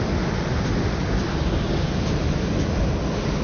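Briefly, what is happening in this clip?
Steady rushing roar of a waterfall.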